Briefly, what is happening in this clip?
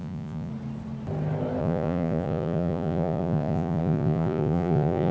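Motorboat engines droning at a steady pitch.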